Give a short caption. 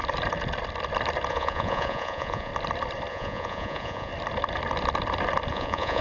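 Mountain bike rolling fast down a gravel track, picked up by a GoPro riding along.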